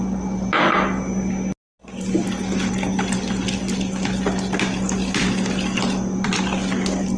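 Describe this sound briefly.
Fork beating eggs into mashed jiló in a plastic bowl.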